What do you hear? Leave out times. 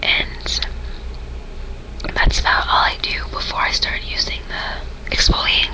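A woman whispering in soft, breathy phrases.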